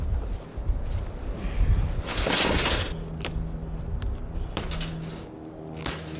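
Wind rumbles on the microphone, then a square hay bale goes into a metal hay feeder with a brief rustling crunch. Cutters then snip the baling twine in three sharp clicks, a little over a second apart.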